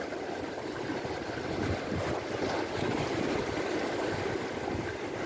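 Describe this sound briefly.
Steady wash of sea waves with wind rushing on the microphone.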